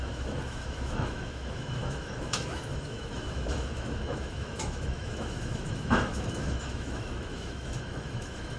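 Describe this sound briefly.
Passenger train running, heard from inside the carriage: a steady rumble and rush of wheels on track. A few sharp clacks from the wheels cut through it.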